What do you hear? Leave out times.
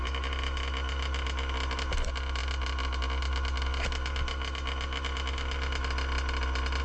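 Dirt bike engine idling steadily.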